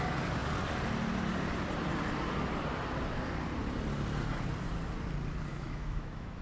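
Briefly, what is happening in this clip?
Road traffic: cars passing close by, with a steady engine and tyre rumble.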